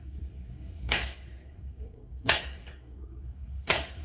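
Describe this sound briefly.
Kitchen knife cutting slices off a potato and knocking down onto a plastic cutting board.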